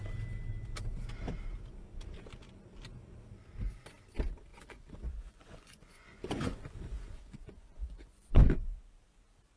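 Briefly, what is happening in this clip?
Road and engine rumble inside a car, fading as the car slows to a stop.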